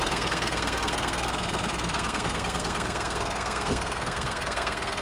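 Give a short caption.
Tractor engine running steadily at idle.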